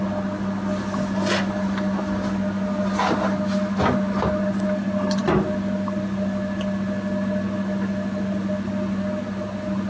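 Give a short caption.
HP ProLiant ML350p Gen8 tower server running, its fans giving a very quiet steady hum with a constant low tone, and a few faint clicks scattered through.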